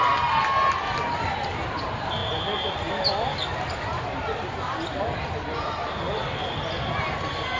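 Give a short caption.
Indoor volleyball rally: ball hits and bounces on the hard court, short sneaker squeaks, and players' calls over the hall's background voices.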